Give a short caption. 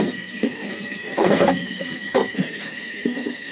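A steady high hiss with a thin continuous tone under it, broken by scattered light knocks and clicks.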